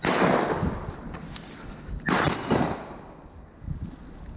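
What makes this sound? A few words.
shotgun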